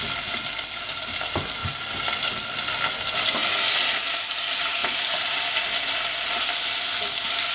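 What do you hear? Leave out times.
Sliced pork sizzling and frying in hot oil in a nonstick pot while it is stirred with wooden chopsticks.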